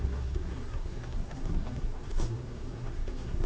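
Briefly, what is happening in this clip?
Stylus writing on a graphics tablet: irregular light clicks and scratches of the pen tip on the surface, over a steady low hum.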